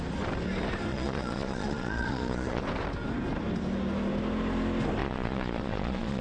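Side-by-side UTV engine running steadily at low trail speed, its pitch holding and wavering a little, with wind on the microphone and occasional knocks and rattles from the vehicle over the rough sand trail.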